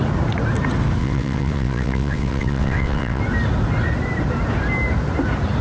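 Steady low outdoor rumble with a few faint, short high chirps in the middle.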